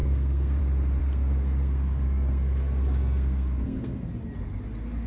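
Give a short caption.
PistenBully 600 Park snow groomer's diesel engine heard from inside the cab, running steadily under load while the front blade pushes snow.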